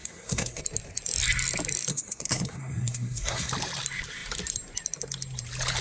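Spinning reel being cranked as a hooked striped bass is reeled in on a bent rod, over a hiss of water and wind with scattered small clicks. A low steady hum comes in twice.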